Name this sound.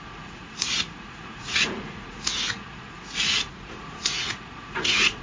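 fingernail scratching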